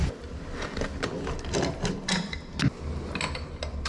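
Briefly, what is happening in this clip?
Metal clicks and clinks of a corroded plumbing fitting being turned loose by hand from a pipe stub at the wall.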